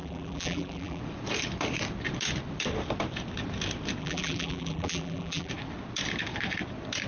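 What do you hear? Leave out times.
Small hard coloured pieces from a seashell art kit clicking and clattering as they are picked out of a plastic bowl and dropped onto a plastic plate, in irregular scattered clicks.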